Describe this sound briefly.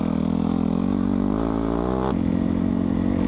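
Kawasaki KX dirt bike engine under riding load, the revs repeatedly climbing and dropping back as the rider throttles up, shifts and rolls off.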